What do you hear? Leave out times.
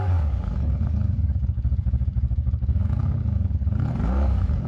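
Honda motorcycle engine idling and revved in two sets of quick blips, each rev rising and falling in pitch.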